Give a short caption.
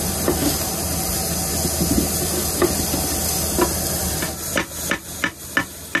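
Chef's knife chopping vegetables on a wooden cutting board.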